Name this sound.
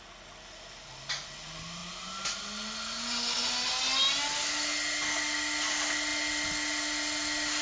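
CNC drill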